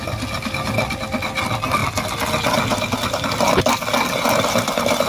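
Wooden pestle grinding and crushing fresh coriander and mint into a wet green paste in a stone mortar: a fast, continuous rough scraping and mashing, with one sharp knock about three and a half seconds in.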